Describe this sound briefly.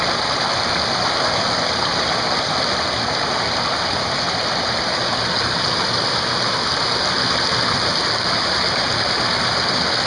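Steady rush of whitewater rapids in a man-made whitewater course, the river running at about 630 cfs and churning through standing waves and foam.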